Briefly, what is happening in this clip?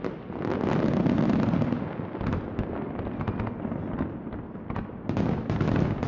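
A large fireworks display: aerial shells bursting in rapid, overlapping booms under a continuous crackle, with no gaps.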